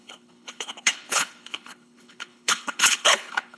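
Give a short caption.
Plastic clicks and scrapes as a hard-drive enclosure's perforated plastic cover is handled and fitted against its metal casing.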